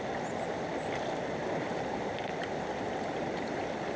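Shallow river water running steadily over rocks and stones.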